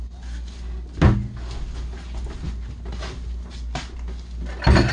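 Two sharp knocks of kitchen handling, one about a second in and a louder one near the end, with a faint tap between, over a steady low hum.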